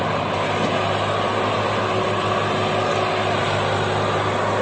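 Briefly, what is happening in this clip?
Swaraj 744 tractor's three-cylinder diesel engine running hard and steady under heavy load, pulling a fully loaded trolley.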